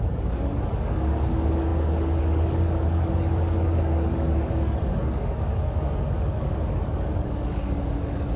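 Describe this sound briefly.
Volvo B7TL double-decker bus driving, heard from the upper deck: a low engine drone under a steady, hoovery whine.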